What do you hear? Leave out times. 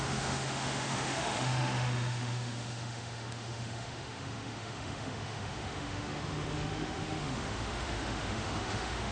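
A vehicle passing on a wet road.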